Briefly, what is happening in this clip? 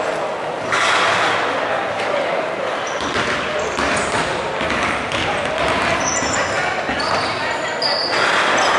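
Dodgeball game in a large gym hall: balls thrown and bouncing on the wooden floor, with players' voices calling out indistinctly, all echoing in the hall.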